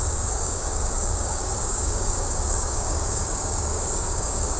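Steady ventilation and systems noise inside the cockpit of a parked, powered-up Boeing 777-200: a low rumble with an even high hiss over it.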